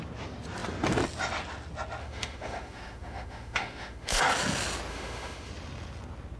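A man breathing hard in short, panting breaths. About three and a half seconds in, a match is struck with a sharp scratch and flares with a brief hiss; this is the loudest sound.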